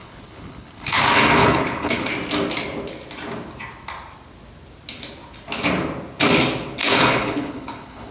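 A series of handling knocks, bangs and scrapes. The loudest comes about seven seconds in, with another strong bang about a second in.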